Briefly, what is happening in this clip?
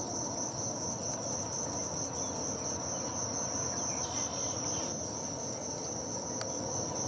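A steady, high-pitched insect trill that runs on without a break.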